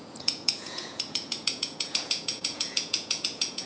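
Homemade finger castanets made of two metal bottle caps on a cardboard holder, snapped together in a fast, even run of faint clicks that starts about half a second in.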